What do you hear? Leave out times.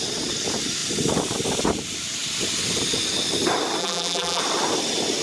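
A woman's short rising scream as she sets off down a zipline.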